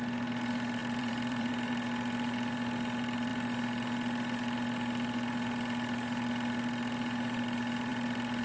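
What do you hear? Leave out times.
Sears Tower movie projector running, a steady mechanical hum and whir that does not change.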